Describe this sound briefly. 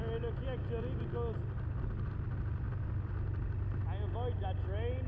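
Motorcycle engine running steadily under way on a dirt road.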